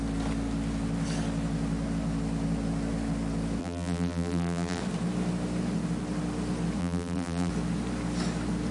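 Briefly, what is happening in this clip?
Outboard motor of a coaching launch running steadily as it keeps pace alongside a rowing eight.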